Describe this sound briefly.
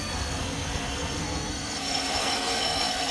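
Cordless drill with a 1-inch bit boring a hole through a wooden cabinet wall: two short trigger pulls, each winding down with a falling whine.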